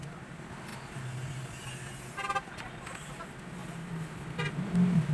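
Street traffic with engines running steadily, and a vehicle horn giving two short toots, about two and four seconds in. The engine noise swells louder near the end.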